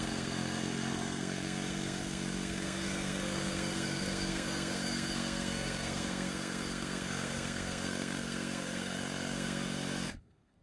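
DeWalt jigsaw running steadily at speed as its blade cuts a round hole through an inch-thick balsa-cored fiberglass deck. It stops suddenly about ten seconds in, when the hole is cut.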